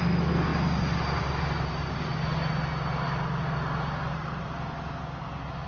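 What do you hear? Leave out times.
DB class 218 diesel-hydraulic locomotive running past with its V12 diesel engine droning, hauling double-deck coaches whose wheels rush on the rails, with a high whistle that falls slightly in pitch.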